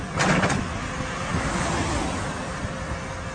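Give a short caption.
Road traffic: a car drives past close by while a heavy truck's engine runs low in the background.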